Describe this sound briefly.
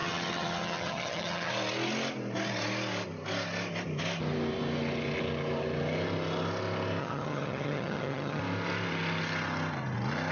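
Lifted mud trucks' engines revving hard under load, their pitch climbing and falling as the drivers work the throttle through deep mud.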